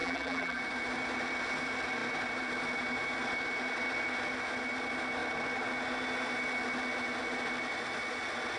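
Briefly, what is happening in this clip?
Boeing 777's twin turbofan engines running at taxi power.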